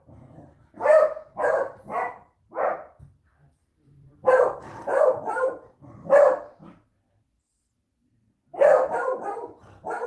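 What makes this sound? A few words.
dog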